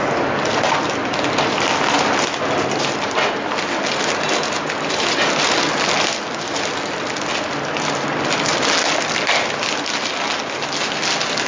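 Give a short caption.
Thin clear plastic wrapping crinkling and rustling as a bicycle seat post and saddle are handled and pulled out of it.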